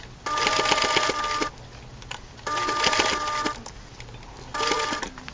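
Domestic electric sewing machine stitching bias binding in three short runs with pauses between, its needle ticking rapidly over a steady motor whine.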